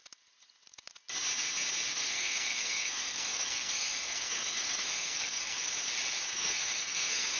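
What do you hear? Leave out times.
Wood lathe running with a large red mallee burl spinning on it, a steady loud noise with a faint high whine.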